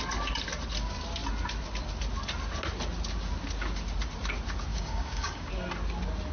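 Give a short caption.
Hands being washed under a running tap, water splashing into a stainless steel sink.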